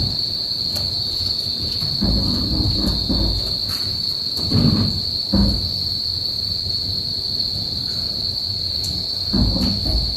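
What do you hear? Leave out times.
Steady, high-pitched insect trill running without a break.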